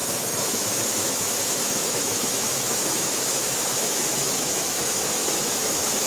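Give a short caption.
Waterfall pouring into a plunge pool: a steady rush of falling water.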